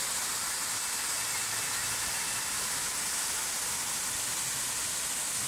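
Fountain splashing steadily: water pouring over the rim of a sculpted basin in a sheet, and spray jets falling into the pool around it, an even rushing hiss.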